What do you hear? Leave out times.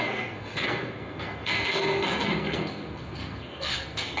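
Irregular sharp metal taps and clinks from a rolling shutter's steel spring pipe and coil springs being handled while a small pin is fitted at a spring collar.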